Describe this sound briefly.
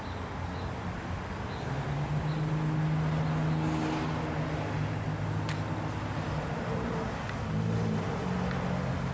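Background traffic noise.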